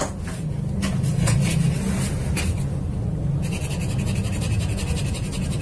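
Metalworking at a bench drill press: a steady low hum with scattered metallic clicks and clinks, then, from about three and a half seconds in, a fast, even rasping of metal.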